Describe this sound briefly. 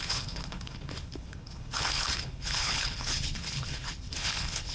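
Small clear plastic bags of diamond painting drills crinkling as they are handled and shuffled, in a string of irregular rustles.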